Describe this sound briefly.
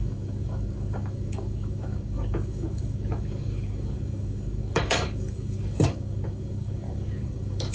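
A few short, sharp taps and clicks of small metal parts and tools handled on a wooden workbench.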